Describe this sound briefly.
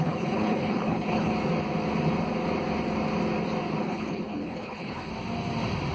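Five-cylinder Scania DC09 Euro 6 diesel engine of a Scania K280UB city bus pulling steadily under load on a hill climb, heard from inside the passenger cabin along with road noise.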